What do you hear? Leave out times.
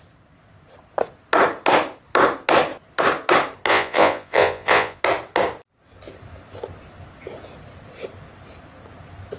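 A mallet striking a pricking iron to punch stitching holes through a leather bias binding and the canvas of a bag.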